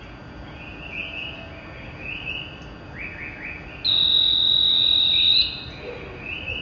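Repeated bird-like chirps in quick groups of three or four. About four seconds in, a loud, steady, high-pitched beep cuts in and holds for about a second and a half.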